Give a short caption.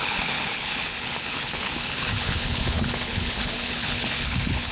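Beef burger patties sizzling on a gas grill's grates.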